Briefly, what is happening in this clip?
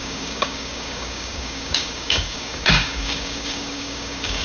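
Sparse, quiet clicks and taps of 2020 Panini Prizm baseball cards being sorted by hand and dropped onto piles on a tabletop, about seven in all.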